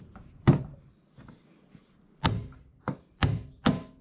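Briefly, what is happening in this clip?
Repeated sharp hammer blows knocking a steel shaft out through the body of a sewing machine, about seventeen strikes at an irregular pace, often in quick pairs or threes with pauses between.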